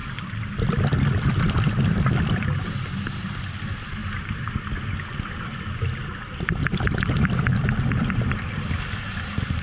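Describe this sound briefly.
Underwater breathing through a scuba regulator, heard in about three slow cycles. Each inhale is a short high hiss, and each exhale is a longer low bubbling rumble.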